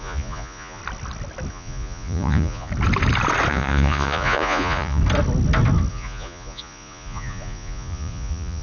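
A hooked fish thrashing and splashing at the surface beside a boat as it is grabbed by hand, loudest for about three seconds starting roughly two and a half seconds in.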